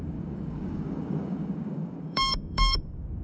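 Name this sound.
beep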